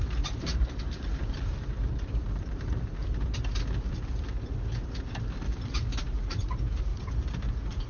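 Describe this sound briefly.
A vehicle driving over a snow-covered track, heard from inside the cab: a steady low rumble with scattered clicks and knocks.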